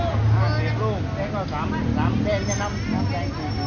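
Several people talking in Thai over a steady low rumble of street traffic with an engine running close by.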